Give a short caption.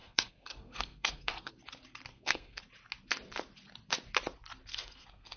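A deck of oracle cards being shuffled by hand.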